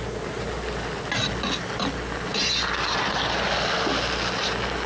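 A few light metallic clinks from a stainless steel cooking pot and its lid, then a soft hiss for about two and a half seconds from the pot of rice simmering and steaming.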